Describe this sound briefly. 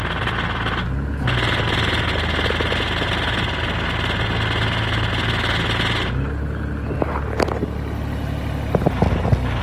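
Kubota diesel engine of a Eurocomach ES28.2ZT mini excavator idling steadily.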